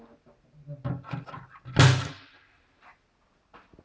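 The plastic front door of a wall-mounted electrical distribution box knocking and then shutting with a loud thump about two seconds in, after a few lighter clicks and knocks.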